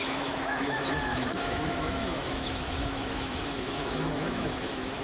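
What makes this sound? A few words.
birds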